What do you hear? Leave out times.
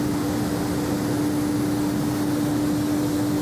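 Spray-painting booth machinery running steadily, a constant droning hum over an even rush of air, with the hiss of a compressed-air spray gun applying matt paint.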